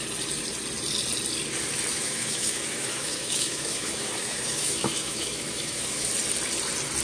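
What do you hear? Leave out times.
Bathroom sink faucet running in a steady stream, the water splashing onto a pair of socks held under it as they are soaked.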